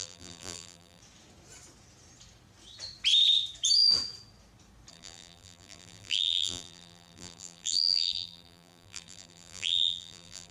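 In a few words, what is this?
canary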